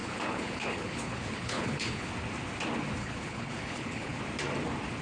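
Steady rain hiss with a wood fire in a steel burn barrel giving about six sharp pops at uneven intervals.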